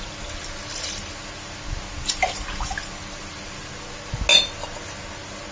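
Last drips of water falling into a stainless-steel pot after filling, with a few small ticks and one sharp metallic clink, the loudest sound, about three quarters of the way through.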